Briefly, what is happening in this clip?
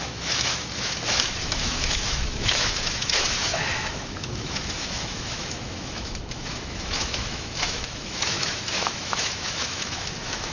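Leafy shrub branches rustling and scraping as they are worked through and cut with long-handled loppers, in irregular bursts.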